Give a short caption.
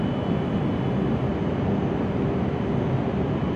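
E7-series Shinkansen train standing at the platform with its doors open, its onboard equipment running steadily: a low hum with a faint high whine.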